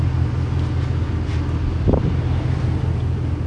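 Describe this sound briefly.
A steady low mechanical drone.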